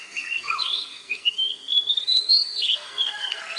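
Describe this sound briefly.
Male oriental magpie-robin (kacer) singing: a quick run of repeated down-slurred notes.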